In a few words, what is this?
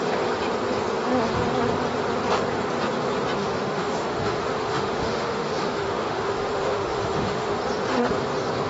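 honeybees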